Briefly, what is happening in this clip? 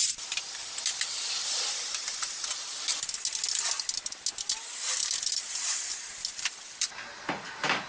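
Hand tools and small metal fasteners clinking, rattling and scraping as car bumper parts are taken apart.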